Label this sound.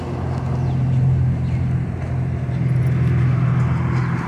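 motor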